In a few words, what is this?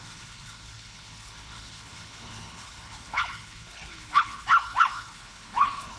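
dog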